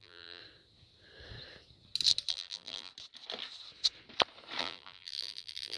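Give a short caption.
Hand ratchet wrench clicking in several short runs of rapid clicks as a bolt is tightened, with quiet pauses between the runs.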